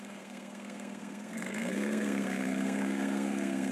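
Porsche 911 GT3 RS's naturally aspirated flat-six running at low revs. About halfway through the revs rise, and the engine holds at the higher, louder pitch.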